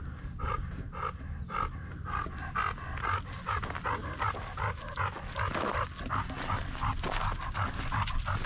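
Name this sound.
dog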